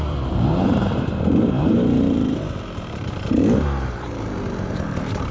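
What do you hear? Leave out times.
KTM 150 XC-W single-cylinder two-stroke enduro engine under riding load, revving up and down repeatedly in short bursts of throttle.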